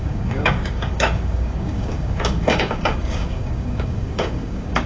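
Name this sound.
handling noise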